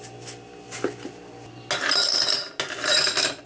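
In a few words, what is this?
ice and glass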